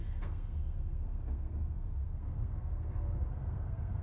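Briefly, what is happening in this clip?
Diesel railcar KR301 (ex-Shigaraki SKR300) running, heard from inside the car.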